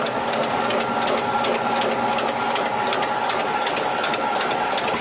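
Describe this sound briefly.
Mechanical CNC turret punch press punching thin stainless steel sheet at high speed.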